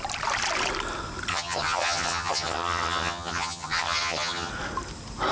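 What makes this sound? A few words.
water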